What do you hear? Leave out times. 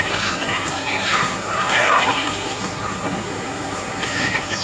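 A three-month-old baby cooing: a few short, high vocal sounds with sliding pitch.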